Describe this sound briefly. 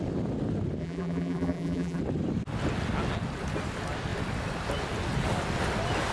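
Wind buffeting the camera microphone over the rush of water, a loud, dull rumble that cuts off and restarts abruptly several times as the clips change.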